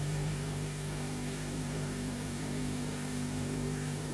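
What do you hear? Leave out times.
Steady electrical hum with hiss on the soundtrack.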